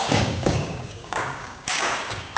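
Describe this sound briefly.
A long table tennis rally in a large hall: the ball clicking off rackets and the table in a quick, steady back-and-forth.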